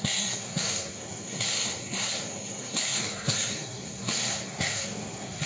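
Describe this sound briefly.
A 1929 narrow-gauge coal-fired steam locomotive standing with steam up.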